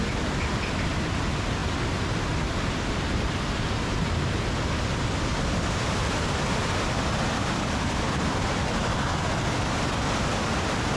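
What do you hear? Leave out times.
Waterfall.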